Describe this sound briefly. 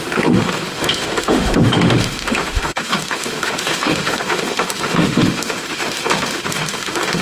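Steady rain falling on a lake and its pebbly shore. A few heavy thumps and knocks of gear being loaded into an aluminum-trimmed canoe cut through it.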